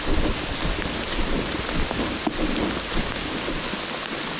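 Rain falling on forest foliage: a steady hiss dotted with many small ticking drops. Under it run irregular low thumps and rumbles from walking with the camera in hand.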